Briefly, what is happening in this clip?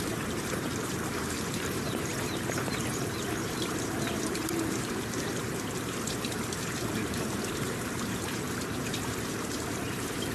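Steady outdoor rushing ambience, like running water.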